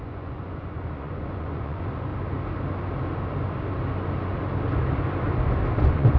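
Steady road and engine rumble of a car in motion, heard inside the cabin, growing gradually louder, with a few heavier low thumps near the end.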